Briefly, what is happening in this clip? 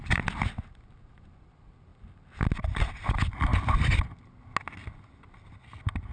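Irregular muffled knocks, bumps and rustling as a pit bike is handled and moved out of a van.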